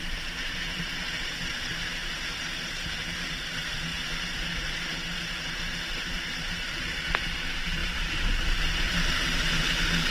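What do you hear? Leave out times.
Water in a swimming pool of a rocky wadi, heard as a steady rush for about half the time. After a sudden break it turns uneven, with many short clicks and knocks mixed in.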